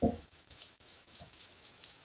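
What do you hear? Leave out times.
Magnetic eyeliner bottle, capped, being shaken by hand: a soft knock.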